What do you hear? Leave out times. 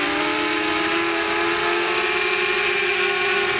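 FPV racing quadcopter's four 2205 2350kv brushless motors and propellers whining, the pitch rising and falling constantly with the throttle.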